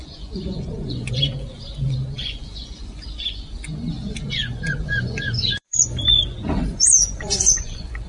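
Repeated short high chirps and squeaks, with a run of four quick falling notes about four and a half seconds in and sharper, higher chirps near the end, over low uneven sound of baby monkeys sucking at milk bottles. The sound drops out for a moment twice.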